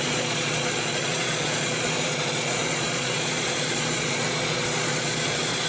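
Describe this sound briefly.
Pressure washer fitted with a wet sandblast nozzle, blasting a continuous jet of water and sand against a rusty metal truck panel: a steady, unbroken hiss with a steady low hum underneath. The blast is stripping rust to prep the metal for paint.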